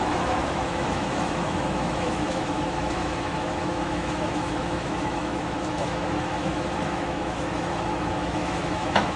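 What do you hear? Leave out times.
A steady machine drone holding several fixed tones.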